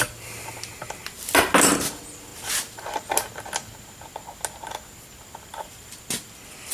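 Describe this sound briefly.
A ratchet wrench and a steel fitting being handled on a Roosa Master rotary diesel injection pump: the wrench comes off and the just-loosened fitting is unscrewed by hand, giving scattered metal clicks and clinks.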